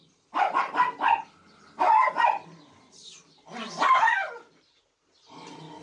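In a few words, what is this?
dog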